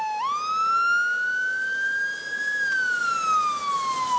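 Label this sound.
siren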